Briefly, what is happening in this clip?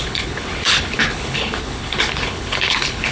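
Small plastic mystery pin package crinkling and clicking in the fingers as it is picked and pulled at, in irregular bursts. The package is sealed tight and is hard to open.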